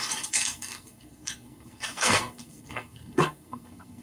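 A few short rustles and scuffs of items and packaging being handled and moved about during an unboxing, the loudest a little over two seconds in.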